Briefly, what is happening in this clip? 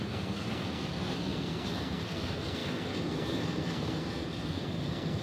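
Boeing 737 airliner's twin jet engines at takeoff power as it climbs out after takeoff: a loud, steady roar.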